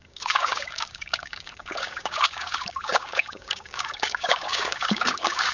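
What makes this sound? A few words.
water splashing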